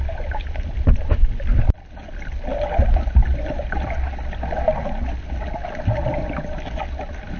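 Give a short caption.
Muffled underwater water noise around a camera filming while snorkeling: a steady low rumble and hiss with small clicks and patches of gurgling bubbles.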